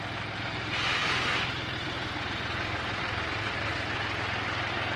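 John Deere tractor's diesel engine running steadily at low revs, with a short burst of hiss about a second in.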